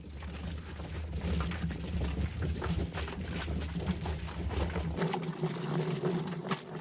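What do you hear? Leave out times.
Homemade drum-type chicken plucker running: its electric motor spins the bottom plate with a steady hum while the chicken tumbles and knocks against the rubber plucking fingers.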